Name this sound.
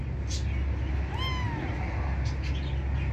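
kitten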